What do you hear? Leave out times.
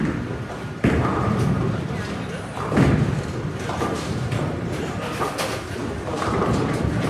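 Bowling alley din: background chatter with several loud thuds and crashes of balls and pins on the lanes.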